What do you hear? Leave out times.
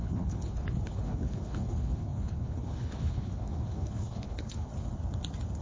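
Grill fire crackling: light scattered crackles and clicks.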